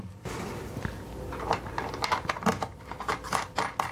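Irregular light clicks, taps and small rattles of hardware being handled while a switch is fitted into the battery box's front panel.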